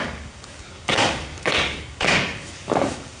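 A series of five sharp thuds and taps at uneven intervals, each dying away quickly, accompanying performers crab-walking on a studio floor.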